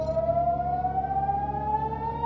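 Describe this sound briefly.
Civil-defence rocket-alert siren wailing.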